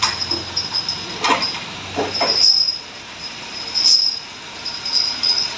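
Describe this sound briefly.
Repeated sharp metal clanks and knocks from tow-truck rigging and chains being worked on a wrecked truck's front, over a steadily running engine.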